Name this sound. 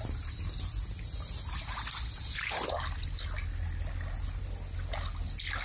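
water splashing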